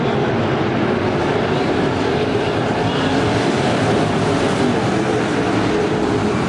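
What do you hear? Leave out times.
Engines of a pack of IMCA dirt-track race cars running at racing speed, several cars at once, loud and continuous without a break.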